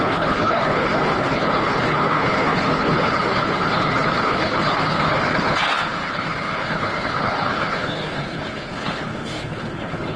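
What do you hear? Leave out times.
Truck and tractor engines running.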